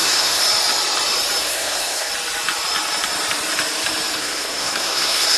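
ILIFE T20s robot vacuum-mop running as it drives across a tiled floor: a steady hiss from its suction fan with a faint high whine and a few light clicks near the middle.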